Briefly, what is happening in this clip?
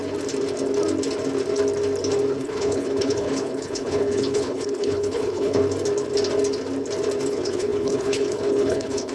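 A steady drone at a few held pitches with a dense, rapid clicking rattle over it.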